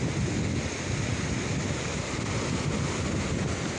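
Wind buffeting the microphone over the wash of small waves lapping at a shoreline, a steady hiss with rough, fluttering rumble underneath.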